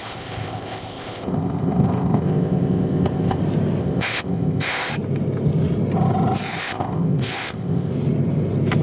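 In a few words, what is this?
airbrush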